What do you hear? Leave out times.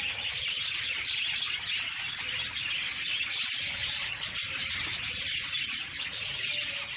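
Budgerigars chattering without pause, a dense mass of overlapping chirps and warbles.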